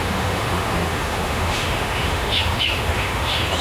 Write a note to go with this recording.
Small village, Birdsong, Traffic Sound, Very hot weather, Zoom H2n MS + XY